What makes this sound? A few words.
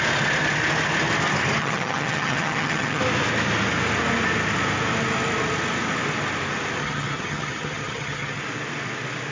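tractor engine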